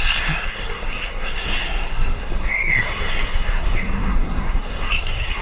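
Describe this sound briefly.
Assorted small birds chirping and calling in short whistled notes and trills over an outdoor natural ambience.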